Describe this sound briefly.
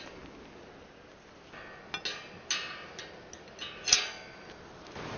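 Metal latch and bars of a galvanised field gate clinking and clanking as it is opened and shut.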